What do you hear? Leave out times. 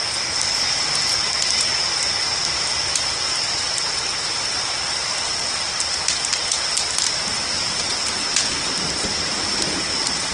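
Layered night ambience: crickets trilling steadily under a hiss of rain, with sharp crackles and pops from a campfire scattered through.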